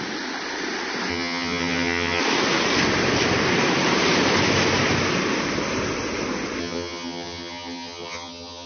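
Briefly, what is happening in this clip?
Pickup truck ploughing through floodwater.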